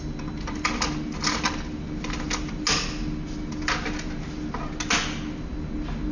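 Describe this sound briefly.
Scattered sharp plastic clicks and clacks at the front of an HP colour laser printer.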